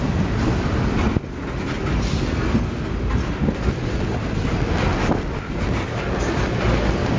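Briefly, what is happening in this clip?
Norfolk Southern GE Evolution Series diesel locomotive sounding its multi-note horn for a road grade crossing: two shorter blasts.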